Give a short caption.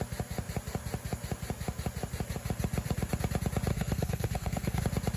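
Lego vacuum engine running, its plastic parts clattering in a rapid, even rhythm over the steady rush of the vacuum cleaner suction that drives it.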